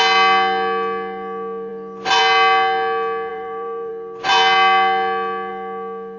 Carillon du Beffroi d'Aire-sur-la-Lys (Pas-de-Calais)
Prise de sons à l'intérieur du Beffroi.
Hauts-de-France, France métropolitaine, France, 2 June 2020